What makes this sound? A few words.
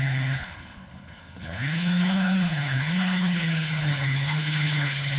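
chainsaw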